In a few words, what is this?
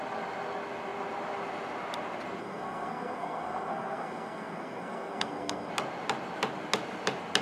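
cordless drill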